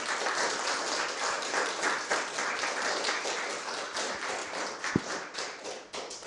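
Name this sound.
applause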